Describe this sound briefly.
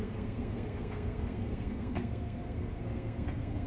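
Combine harvester running steadily with its corn header engaged forward to clear a wad of stalks that had choked the auger.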